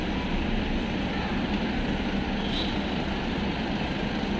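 Steady city street traffic noise: a continuous rumble of vehicle engines and road noise.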